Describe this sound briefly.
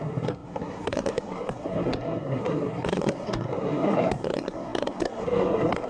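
Aerial fireworks display: dozens of sharp bangs from bursting shells in quick, irregular succession over a continuous rumble.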